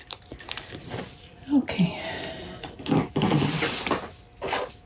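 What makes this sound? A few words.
hand handling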